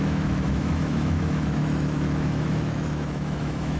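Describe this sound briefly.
Performance car engines idling in slow street traffic, a steady low drone.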